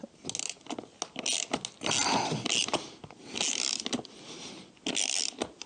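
Socket ratchet wrench on an extension clicking as it turns the clamp nut of a bicycle seat: about five short bursts of rapid ratcheting, one per stroke of the handle.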